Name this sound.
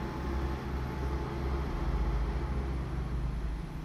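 paver engine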